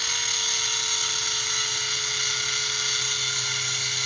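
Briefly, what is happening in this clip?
Angle grinder running at full speed and cutting into the metal casing of a small DC motor held in a vise: a steady high whine over a hiss of grinding, the pitch sagging slightly as the disc bites.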